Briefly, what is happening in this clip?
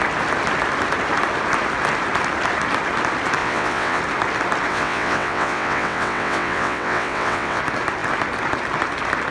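A large audience clapping steadily and without a break, a long round of sustained applause.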